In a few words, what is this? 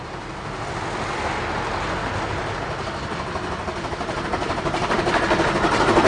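steam train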